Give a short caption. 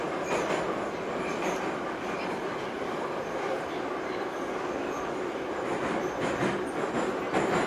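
Moscow Metro 81-717.5/714.5 train running at speed through the tunnel, heard inside the car: a loud, steady rumble with a few clacks from the wheels over rail joints.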